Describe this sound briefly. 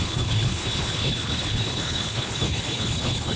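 Motor running steadily with a high, even whine over a low rumble.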